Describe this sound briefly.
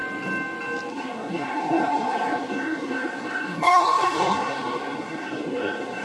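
A Melbourne Metro electric suburban train passes through a level crossing, its motors giving a whine that rises steadily in pitch, while the crossing's warning bells ring in an even, continuous pattern.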